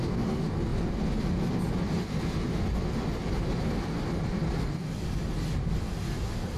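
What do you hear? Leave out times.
Kobe Electric Railway three-car train running at speed, heard from inside the driver's cab: a steady rumble of wheels over the rails and joints.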